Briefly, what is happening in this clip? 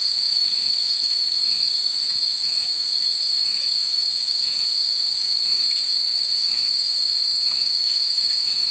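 Chorus of cicadas calling in the trees: a loud, steady, high-pitched drone.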